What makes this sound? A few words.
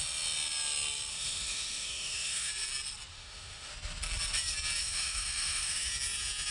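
angle grinder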